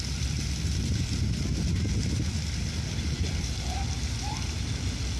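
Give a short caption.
Water from a fountain's rows of thin jets falling and splashing steadily into its pool, with a low rumble underneath.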